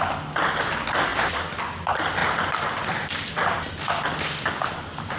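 Table tennis rally: the ball clicks sharply off the paddles and bounces on the table in a quick, uneven series of pings.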